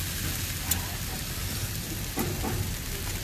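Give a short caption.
Marinated chicken tikka and fish pieces sizzling on a wire grill over hot charcoal, with a few sharp crackles and pops.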